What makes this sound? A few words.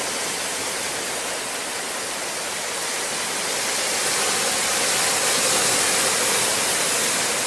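ocean waves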